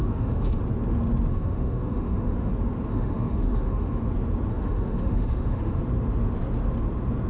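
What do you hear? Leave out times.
Car cabin road noise at about 38 mph.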